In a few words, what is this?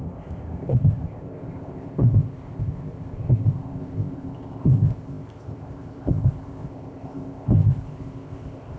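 car tyres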